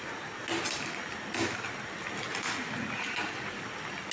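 Metal slotted spatula tapping and clicking against a nonstick pan while stirring crab in coconut milk: a handful of sharp, irregularly spaced taps.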